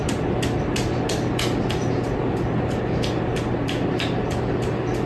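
Craftmade 52-inch ceiling fan running at speed: a steady motor hum with a light tick repeating about three times a second.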